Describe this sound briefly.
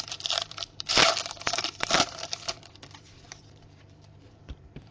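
A plastic baseball card pack wrapper being torn open and crinkled by hand.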